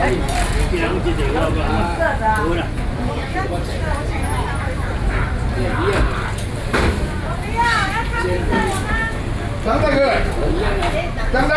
No., Section, Míngdēng Rd, New Taipei City - drinking